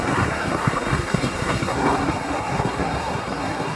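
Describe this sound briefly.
Steady wind and road noise of riding along a paved road.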